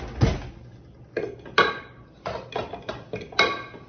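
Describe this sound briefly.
Kitchen clatter of glass jars and cookware being handled.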